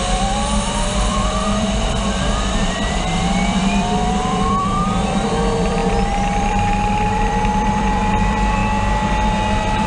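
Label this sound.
turbine motorcycle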